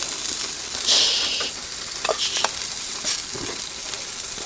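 Food sizzling steadily over a charcoal stove, with a brighter short hiss about a second in. A few light knocks of aluminium cooking pots being handled as vegetables are tipped from one pot into another.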